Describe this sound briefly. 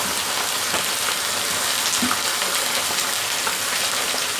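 Raw beef pieces frying in hot oil with browned onions in a nonstick wok.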